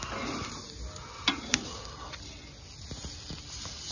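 Chicken sizzling on the grate of a charcoal grill, with a few sharp clicks in the first two seconds; the sizzle grows louder near the end.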